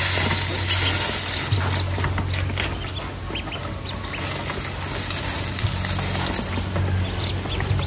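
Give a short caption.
A brood of ducklings feeding from a metal basin: scattered short high peeps along with ticks of bills pecking at grain on the metal.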